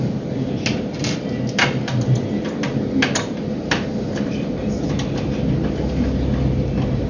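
Screwdriver working the power-supply screws at the back of a metal mini-PC case: irregular light clicks and taps, most of them in the first half, over a low steady hum.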